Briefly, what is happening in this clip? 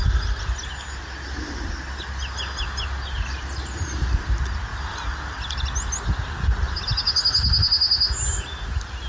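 Songbirds singing.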